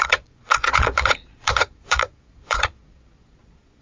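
Computer keyboard keys clicking in quick clusters for about three seconds, then stopping.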